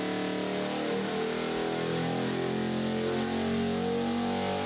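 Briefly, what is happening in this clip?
A 408 cubic-inch Ford Windsor stroker V8 with a carburettor and a solid-roller cam, running hard on an engine dyno through a wide-open-throttle pull.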